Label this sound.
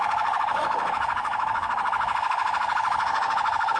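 siren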